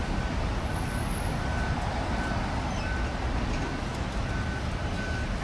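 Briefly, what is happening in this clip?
Reversing alarm of a Ford F-550 emergency service truck giving a steady series of evenly spaced single-tone beeps as the truck backs up, over the steady rumble of its engine running.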